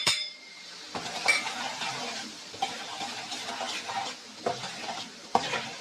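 A steel plate clinks sharply three times against a metal kadhai as powdered spices are tipped in. Then a perforated steel spoon stirs and scrapes through the hot oil, which sizzles, with occasional clinks of the spoon on the pan.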